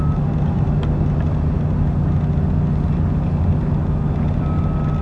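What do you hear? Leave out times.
Heavy construction machinery.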